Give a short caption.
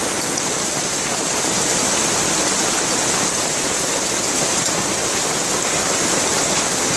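Hail and heavy rain falling in a cloudburst onto paving stones: a steady, dense hiss of pellets and drops that does not let up.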